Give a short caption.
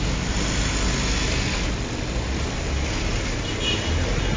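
City street traffic heard from the open back of a slow-moving pickup truck: a steady rumble of engines and road noise, with a motorcycle close ahead.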